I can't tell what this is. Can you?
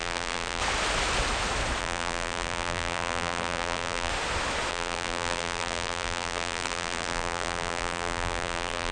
Waves at the beach
Recorded at the beach with some wind. Used a deadcat + H1